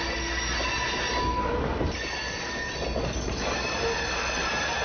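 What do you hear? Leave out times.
Freight train passing close by.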